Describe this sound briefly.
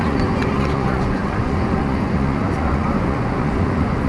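Steady cabin roar of an Airbus A320 descending on approach, engine and airflow noise heard from a window seat over the wing, with a faint steady hum.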